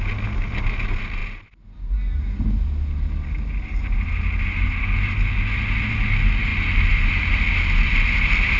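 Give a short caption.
Wind buffeting and road noise from a car driving along a street, picked up by a camera mounted on the outside of the car.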